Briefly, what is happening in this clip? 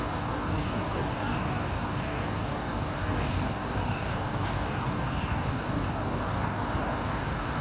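Dawn outdoor ambience.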